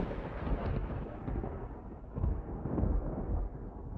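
A deep, thunder-like rumble dying away from a loud start, swelling twice more about halfway and three seconds in, then fading toward the end.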